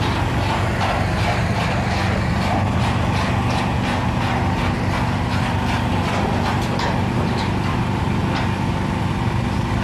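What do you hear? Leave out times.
Heavy machinery engine idling steadily.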